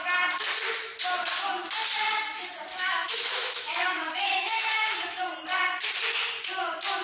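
Group of children playing a hand-clapping game, clapping their own and each other's hands in a steady rhythm while chanting the rhyme together.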